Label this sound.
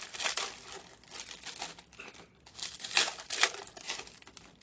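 card pack wrapper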